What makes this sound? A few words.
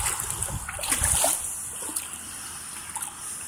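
water splashing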